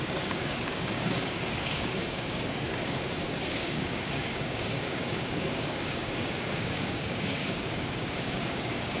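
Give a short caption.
Steady, even hiss of room tone.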